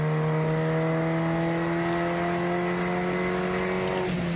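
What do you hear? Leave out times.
BMW E30 1.6 four-cylinder engine with a custom-made sport exhaust line, heard from inside the cabin while the car accelerates.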